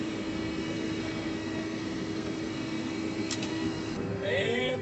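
John Deere combine harvesting standing corn, heard from inside the cab: a steady machine drone with a held whine. Near the end the hum changes pitch slightly and a voice comes in.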